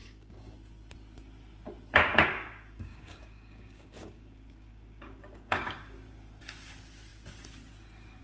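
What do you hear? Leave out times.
Small miniatures and their packaging being handled: bubble wrap and a plastic bag crinkling, with three short sharp crackles or clatters.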